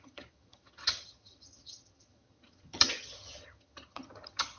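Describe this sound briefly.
Close-up crunching and cracking of braised crab shell being bitten and chewed, in irregular clusters of sharp crackles.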